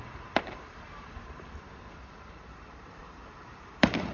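Fireworks going off: a single sharp bang about half a second in, then a louder bang about four seconds in that trails away in a short rolling echo.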